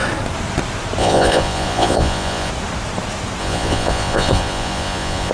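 Close handling of a small paper geocache logbook: a brief rustle, then a sharp click about one and a half seconds in, followed by a few light ticks and taps.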